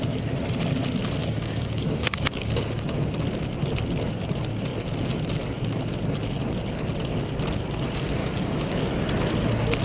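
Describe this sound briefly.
Steady rush of wind and road rumble picked up by a camera mounted on a moving road bicycle, with frequent small clicks and knocks as the bike rolls over the road surface.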